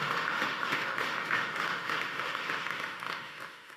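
Audience applauding, many hands clapping at once, fading out toward the end.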